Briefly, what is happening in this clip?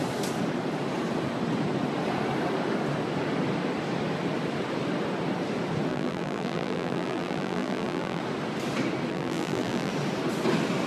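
Steady machinery noise from a low gantry palletizer stacking cartons. A few brief louder bumps stand out.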